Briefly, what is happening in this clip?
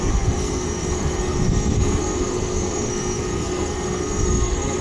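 Diesel engine of a new CC 205 (GT38ACe) diesel-electric locomotive idling, a steady low rumble with a constant hum.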